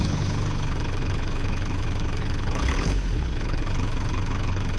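Volvo Penta TMD22 four-cylinder marine diesel running at idle just after starting, with steady diesel knock. It is a test run after an injector was cleaned and refitted, with a brief deeper rumble about two and a half seconds in.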